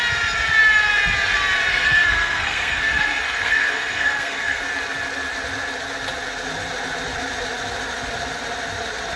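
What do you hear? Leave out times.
Rolls-Royce Gem turboshaft engine whining.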